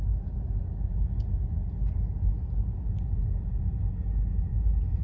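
Steady low rumble of a car heard from inside the cabin as it moves slowly or idles, with a couple of faint ticks.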